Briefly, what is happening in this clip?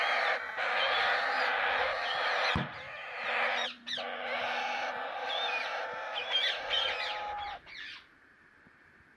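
A clutch of white Indian ringneck parrot chicks calling together: a harsh, hissing chorus in long stretches with brief breaks.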